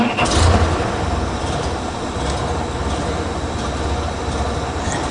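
1937 Leyland fire engine's engine just started, louder for a moment in the first second, then settling into a steady idle.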